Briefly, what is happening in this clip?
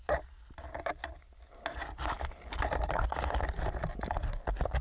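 Underwater sound picked up through an action-camera housing: water rushing and swirling past in repeated surges as the spearfisher swims down, over a constant low rumble, with scattered sharp clicks and knocks.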